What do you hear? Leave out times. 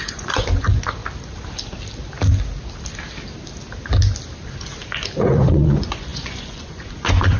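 Thick green slime being stretched, lifted and squeezed by hand in a glass bowl: irregular wet squelches and sticky pops as it folds and drips back into the bowl.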